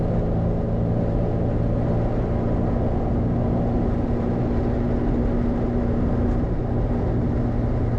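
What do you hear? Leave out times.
Steady road and tyre noise inside a car cruising at highway speed, with a constant low engine and drivetrain hum.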